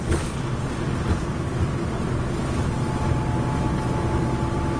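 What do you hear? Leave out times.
Cabin sound of a NABI 40-SFW suburban transit bus with a Cummins ISL9 diesel under way on the highway: steady engine and drivetrain hum with a thin whine over road rumble. A few sharp rattles and clicks come through now and then.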